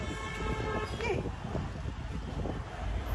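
A car horn sounding once for about a second, a steady held tone, over outdoor street noise and scattered voices.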